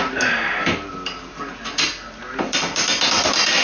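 Metal clicking and rattling as a shock bolt and bike shock absorber are worked by hand into steel shock tabs that do not line up easily, with a quick run of clicks near the end.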